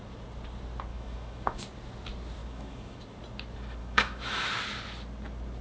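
Kitchen knife cutting down through a firm block of chocolate fudge on a plastic tray: a few light clicks as the blade meets the tray. The loudest sharp tap comes about four seconds in, followed by a brief scraping rustle, and another tap comes near the end.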